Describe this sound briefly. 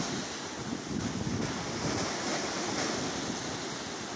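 Sea surf: waves breaking and washing up the shore.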